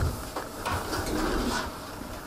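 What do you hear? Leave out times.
Computer keyboard keys being pressed: scattered single clicks.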